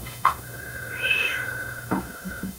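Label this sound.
cat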